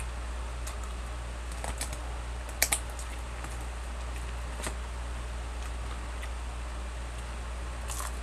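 Plastic spoon and fork clicking and scraping against a takeout food box while fried chicken is pulled apart, as scattered light clicks with a sharp double click about two and a half seconds in. A steady low hum sits underneath.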